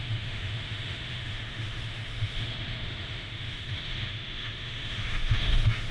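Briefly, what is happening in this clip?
Snowboard sliding and carving down a snow slope: a steady scraping hiss of the board on snow, swelling louder on a couple of turns, mixed with wind rushing over the microphone.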